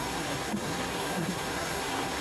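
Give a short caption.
Airbus A320 cockpit noise: a steady hum and rush of airflow and engines.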